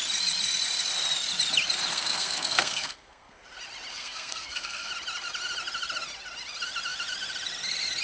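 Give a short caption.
Whine of an Axial SCX10 RC rock crawler's 21-turn brushed Traxxas electric motor and gearbox driving its tyres through snow, the pitch rising and falling with the throttle.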